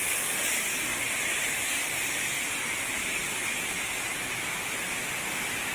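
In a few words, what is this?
waterfall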